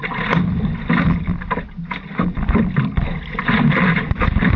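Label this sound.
water splashing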